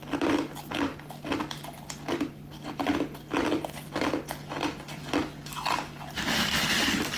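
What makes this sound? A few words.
ice chewing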